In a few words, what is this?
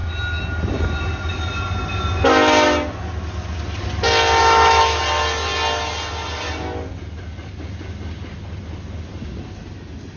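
train horn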